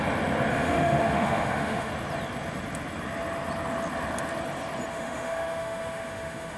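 Boeing 777-200F's GE90 jet engines running on the runway: a steady distant rumble with a thin steady whine through it, easing slightly after about two seconds.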